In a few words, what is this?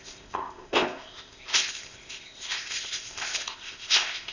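paper wrapping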